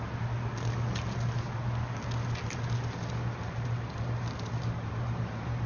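A cat playing with a caught cicada on carpet: faint scattered pats, rustles and ticks, a small cluster about a second in and a few more later, over a steady low hum.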